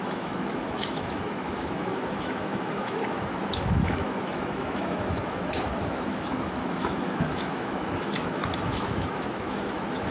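A person eating rice and curry by hand: soft squishing as the rice is mixed with the fingers on the plate, with chewing and small mouth clicks. A low thump comes about three and a half seconds in and another near the end.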